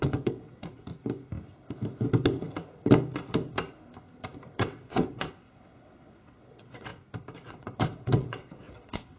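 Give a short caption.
Plastic LEGO Technic parts clicking and clattering as the dragster model is handled.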